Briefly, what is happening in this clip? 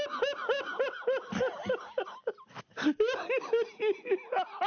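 A man laughing hard, in long runs of quick ha-ha pulses with a few short breaks.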